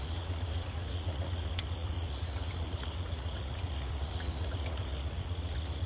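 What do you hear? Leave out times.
Steady outdoor ambience: a constant low rumble with a steady high hiss.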